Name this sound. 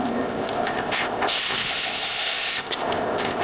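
electric screwdriver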